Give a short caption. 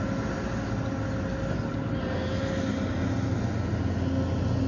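Sumitomo excavator's diesel engine and hydraulics running steadily under load.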